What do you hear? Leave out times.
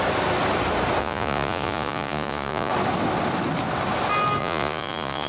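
Steady street traffic noise from passing vehicles.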